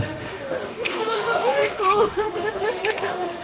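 Several people chattering and laughing at once, with a sharp click about once a second and a low thud every two seconds beneath the voices.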